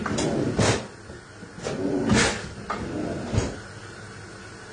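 Four sharp knocks and bumps of things being handled at a kitchen counter, the loudest about a second in, with rustling before it.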